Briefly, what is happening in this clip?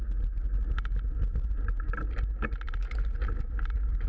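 Mountain bike ridden along a rough dirt singletrack, heard through an action camera's microphone: a loud, steady rumble of wind buffeting and the bike shaking over the ground, with many small rattles and ticks throughout, and tall grass brushing past.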